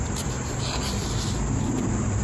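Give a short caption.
Steady high trilling of insects.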